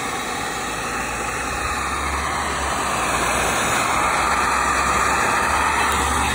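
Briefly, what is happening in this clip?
Handheld electric heat gun blowing hot air over wet epoxy resin.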